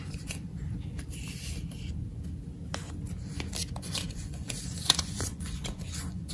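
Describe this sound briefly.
Hands handling smartphone packaging: paper and plastic rustling and tearing, with scattered taps and clicks.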